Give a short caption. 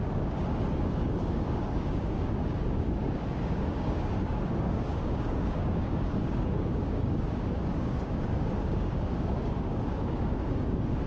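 Steady road and wind noise from a moving car: an unbroken low rumble with wind on the microphone.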